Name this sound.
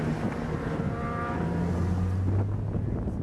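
car engine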